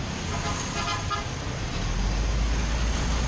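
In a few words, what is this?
road traffic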